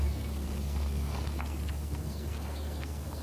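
Outdoor location ambience: a steady low rumble under a faint hiss, with a few faint, short high chirps.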